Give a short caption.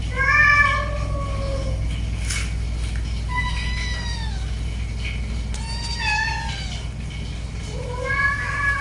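Young tabby kittens meowing again and again, thin high calls that each rise and fall in pitch, about ten in all.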